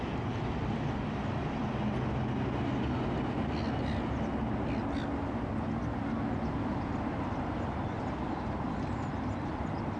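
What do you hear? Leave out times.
Steady road traffic noise, with engine hum rising and falling as vehicles pass.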